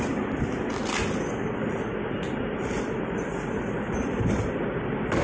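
A school bag being handled on a sofa: quiet rustling over room noise, with two short knocks, the louder one near the end.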